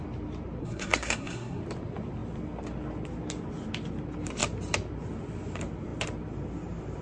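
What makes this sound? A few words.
paper wrap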